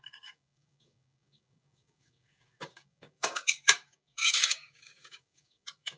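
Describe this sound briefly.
Knife cutting through a baked ring cake and scraping and tapping against the plate beneath: scattered short scrapes and clicks.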